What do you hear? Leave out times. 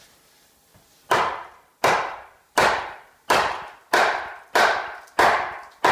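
A hammer striking a wooden 2x4 stud to knock it into place in the framing.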